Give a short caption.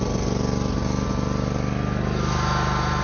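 22-horsepower Kawasaki commercial V-twin engine on a zero-turn mower, just started.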